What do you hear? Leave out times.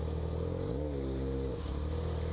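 Yamaha XJ6 inline-four motorcycle engine with an open, de-baffled exhaust, heard while riding.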